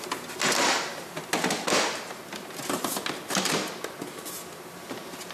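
Metal side panel of a PC tower case being slid back on and pressed into place: a scrape about half a second in, then several knocks and rattles as it seats.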